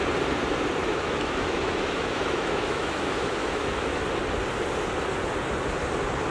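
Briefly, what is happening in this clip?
Ocean surf breaking and washing over rocks.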